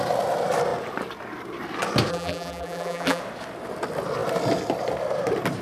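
Skatepark recording of several skateboards rolling on concrete: a steady wheel rumble broken by sharp clacks of the boards, the loudest about two and three seconds in.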